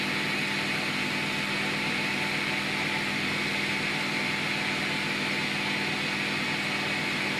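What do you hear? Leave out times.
Metal lathe running steadily while a taper is turned, the compound slide fed by hand; a steady hum with a higher whine over it.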